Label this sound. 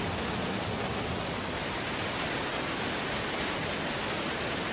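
waterfall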